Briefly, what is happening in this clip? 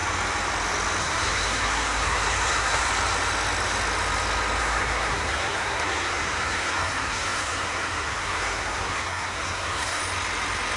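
Diesel farm tractor engines running steadily as a John Deere tractor hauls a silage trailer up to the clamp.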